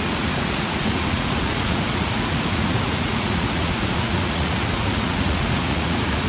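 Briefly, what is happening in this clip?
Water cascading down the many terraced concrete steps of a large sunken fountain: a steady, even rush of falling water.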